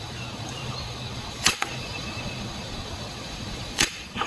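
Antler billet striking a copper-tipped punch set on a chert scraper's edge, indirect percussion flaking: two sharp knocks about two and a half seconds apart, each followed by a lighter tick.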